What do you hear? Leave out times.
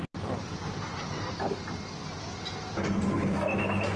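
Heavy diesel machinery running steadily, a wheeled excavator and a dump truck, with a low engine hum and scattered knocks and scrapes of rubble.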